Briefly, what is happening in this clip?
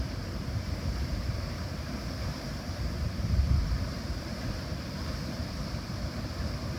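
River rapids rushing steadily through a narrow rock gorge.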